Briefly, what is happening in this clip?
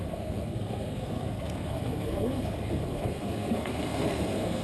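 Water rushing and splashing along the hull of a sailboat under sail, with wind on the microphone. Faint voices and a couple of sharp clicks sound over it.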